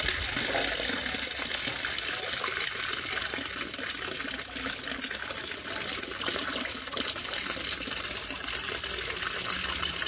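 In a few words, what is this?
running water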